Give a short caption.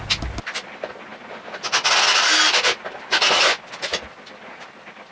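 Fast-forwarded bench-work handling noise: a few separate bursts of scraping and rubbing as wooden rails and leg frames are moved about on a workbench.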